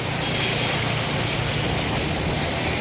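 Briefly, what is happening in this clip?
A heavy vehicle engine running steadily with a constant low drone, over an even rushing noise.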